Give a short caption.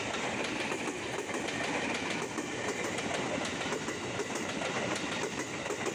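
JR 205 series electric commuter train running past at speed.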